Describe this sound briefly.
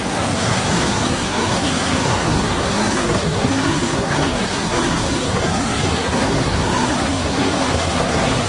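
Freight train of double-stack container well cars rolling past at speed: a steady rumble and clatter of steel wheels over the rail, with faint wheel squeal.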